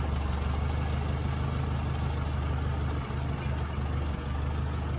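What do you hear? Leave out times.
Ford 600 tractor's four-cylinder gasoline engine running steadily, freshly started on a newly fitted aftermarket carburetor.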